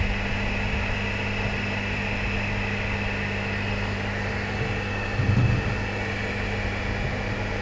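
Air-to-water generator (acqualizzatore) running: a steady electrical hum with an even fan-like whir. A brief low knock comes a little past halfway.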